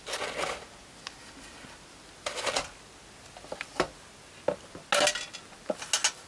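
Antique brass hand warmer being handled with gloved hands: a soft brushing rustle, then a series of light metallic knocks and clicks as the brass box is turned over and set against the wooden table. The loudest knock comes a little over five seconds in, followed by a few quick clicks.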